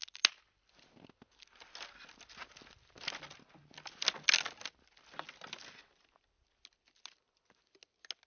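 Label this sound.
handling noise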